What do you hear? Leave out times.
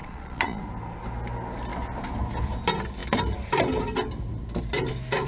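Irregular clicks, knocks and glassy clinks as a corded power tool and gloved hands are handled against the rear window glass and bare sheet metal of a stripped car body.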